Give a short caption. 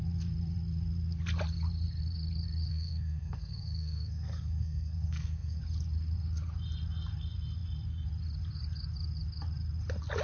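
Insects chirping in short pulsed trills over a steady high drone, with a low steady hum underneath. Hands slosh in shallow muddy water.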